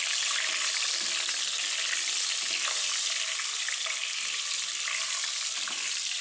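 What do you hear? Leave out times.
Whole peeled hard-boiled eggs sizzling steadily in hot oil in a nonstick pan, with a wooden spatula now and then scraping as it turns them.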